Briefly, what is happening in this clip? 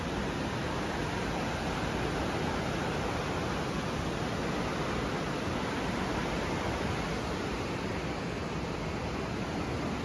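Loud, steady rush of an arroyo running full of storm runoff after rain, heard from under a concrete road bridge.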